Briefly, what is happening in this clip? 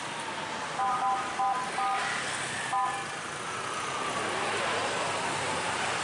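Ambulance sirens wailing as a convoy of ambulances drives past.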